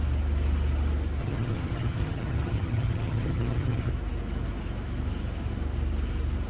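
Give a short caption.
Steady low rumble of an idling engine, with a deep hum that holds throughout.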